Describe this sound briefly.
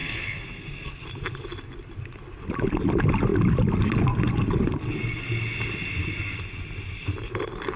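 Scuba diver breathing through a regulator underwater.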